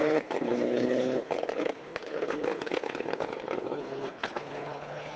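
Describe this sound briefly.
Rally cars driven hard past the spectator, engine note climbing and dropping with gear changes. One car passes and fades away.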